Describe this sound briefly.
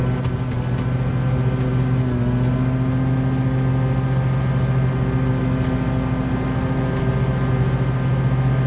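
Commercial mower engine running steadily at full throttle while cutting grass.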